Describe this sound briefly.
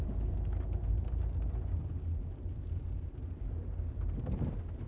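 Rain on a small camper van's windshield and roof, heard from inside the cabin while driving, over the low rumble of the engine and tyres. The engine's pitch drifts up and down. A few sharp knocks come through.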